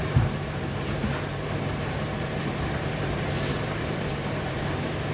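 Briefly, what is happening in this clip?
Indesit IDC8T3 condenser tumble dryer running.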